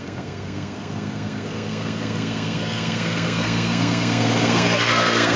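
A motor vehicle approaching and passing, its engine a steady low hum that grows louder, with a swell of tyre-like hiss loudest about five seconds in before it fades.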